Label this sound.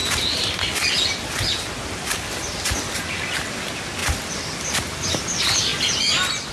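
footsteps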